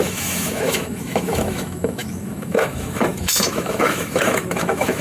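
Cardboard packaging being handled as a box is opened and its inner box slid out: irregular rustles, scrapes and sharp taps, the sharpest a little under three seconds in.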